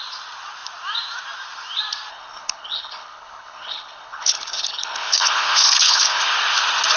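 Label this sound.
songbird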